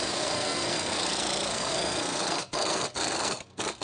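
Matco MT2220 3/8-inch impact wrench hammering continuously on a lug nut torqued to about 200 ft-lb to break it loose, then four short bursts about two and a half seconds in as the nut comes off.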